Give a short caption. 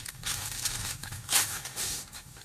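A plastic packet of semolina crinkling and rustling as it is handled and emptied into a metal pot.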